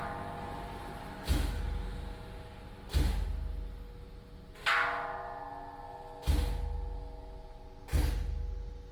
聖福宮, Zhongli Dist. - Bells and drums
In the square of the temple, Bells and drums, traffic sound